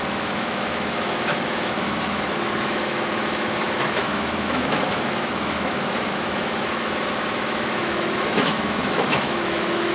Machinery Construction working
Construction saw basic-waveform machinery
basic-waveform, Construction, machinery, saw